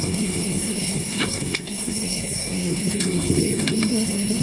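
A steady motor drone with an even hum, with a few light clicks of serving utensils against the pan and bowl.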